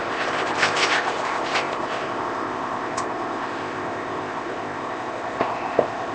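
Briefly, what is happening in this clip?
Steady noise of a wall-mounted air conditioner running.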